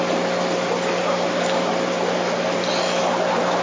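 Aquarium filtration running in a fish room: water bubbling and trickling over a steady low mechanical hum.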